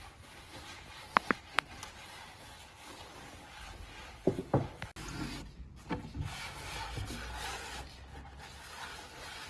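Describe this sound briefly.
A cloth rubbing and wiping across the top of a round wooden board, a continuous soft scrubbing.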